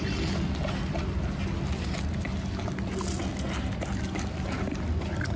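Dogs and puppies crunching dry kibble off a concrete floor: many small, irregular clicks over a steady low hum.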